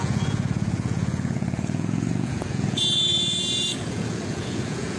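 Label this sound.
motor vehicle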